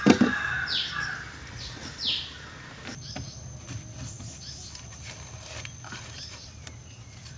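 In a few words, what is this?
rooster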